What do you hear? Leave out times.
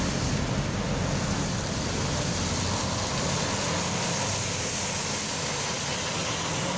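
Street traffic on wet, slushy pavement: a steady wash of tyre and road noise.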